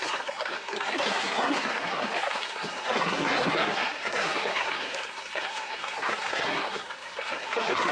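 Water splashing and churning, with many short irregular splashes, as crocodiles thrash and tear at a carcass in the shallows during a feeding frenzy.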